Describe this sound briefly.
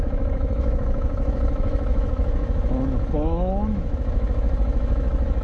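Motorcycle engine idling steadily, heard from the rider's helmet camera.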